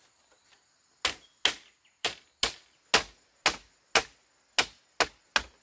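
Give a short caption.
Machete blade chopping into bamboo slats: scattered knocks, a short lull.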